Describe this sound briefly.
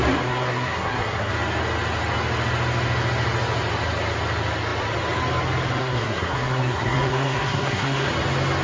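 JR Hokkaido H100-series diesel-electric railcar pulling away from a station platform.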